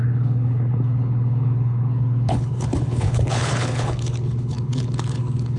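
A steady low hum. About two and a half seconds in it gives way to the crinkling and rustling of pink plastic bubble-wrap packaging being pulled out of a cardboard box.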